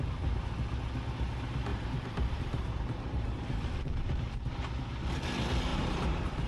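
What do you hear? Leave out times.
SUV engine idling with wind buffeting the microphone.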